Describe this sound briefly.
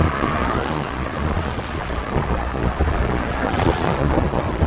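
Wind buffeting the microphone of a phone carried on a moving bicycle: a loud, irregular low rumble over a steady rush of air.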